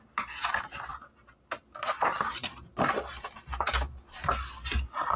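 A picture book's paper page being turned by hand: soft rustling and sliding of paper with a few light clicks and scrapes, coming in short bursts.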